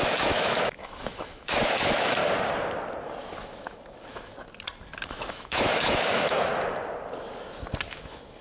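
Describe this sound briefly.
Four rifle shots from a Daniel Defense DDM4 V7 AR-15-style rifle.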